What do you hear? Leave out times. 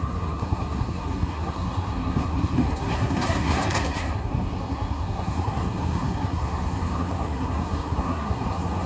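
John Deere loader tractor's diesel engine running steadily as the tractor drives past.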